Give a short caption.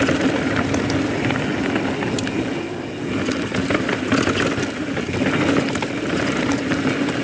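Transition Spur mountain bike riding fast down a rocky dirt trail: a steady rush of tyres rolling over dirt and loose stones, with many scattered clicks and rattles from the bike.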